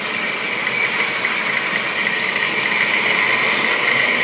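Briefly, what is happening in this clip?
OO gauge model trains running around the layout: a steady whine from the locomotives' small electric motors, with the wheels rattling over the track.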